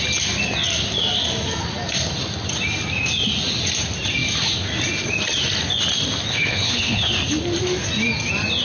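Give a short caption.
Small birds chirping and calling: many short, quick notes, repeated throughout, some overlapping.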